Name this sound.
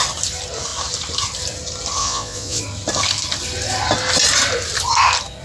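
batter mixing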